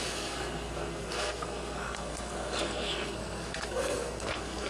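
A person eating a spoonful of chili close to the microphone: wet mouth clicks and chewing, sparse at first and coming thicker in the last second or so, over a steady low hiss.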